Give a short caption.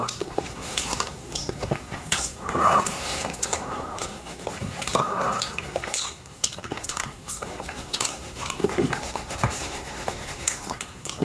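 A tongue licking buckwheat honey off a small glass plate: wet, sticky licks and mouth smacks with many irregular clicks.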